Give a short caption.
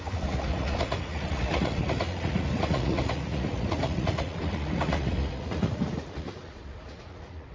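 JR Shikoku 2700 series diesel express train passing, its wheels clacking repeatedly over rail joints.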